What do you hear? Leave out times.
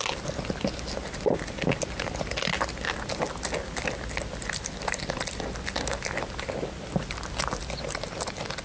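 A poodle biting and chewing a crisp dried-fish treat (salt-free dried big-eyed herring).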